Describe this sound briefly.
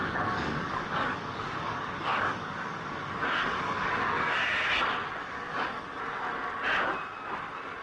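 Truck engine running as it drives, its pitch rising and falling through gear changes.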